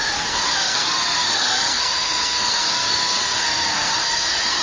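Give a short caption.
FPV quadcopter's brushless motors whining, the pitch wavering up and down with the throttle.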